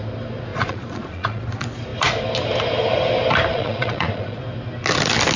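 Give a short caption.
Tarot cards being shuffled and handled: scattered sharp card snaps and taps.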